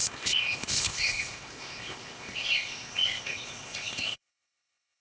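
Birds chirping in short, hooked calls over a faint hiss, with several sharp clicks in the first second. The sound cuts off suddenly about four seconds in.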